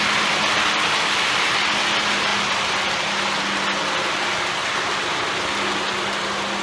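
Wagons of a model railway freight train rolling along the track: a steady hiss of small wheels on rail over a low steady hum, fading slowly as the train runs away.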